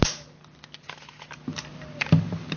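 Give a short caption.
Small screwdriver prying at the plastic clips of a Philips HQ7340 electric shaver's housing: scattered light clicks and scrapes of metal on plastic.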